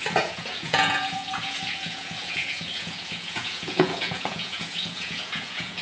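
Catla fish pieces frying in mustard oil, a steady sizzle, with a few light knocks as garlic cloves are dropped into a steel mixer-grinder jar.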